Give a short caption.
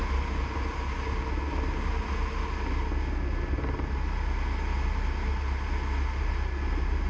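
Airbus AS350 B3e helicopter in flight, its single Turbomeca Arriel 2D turboshaft and rotor making a loud, steady noise with a deep rumble and a constant thin whine.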